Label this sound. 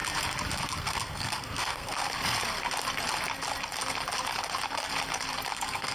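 horse hooves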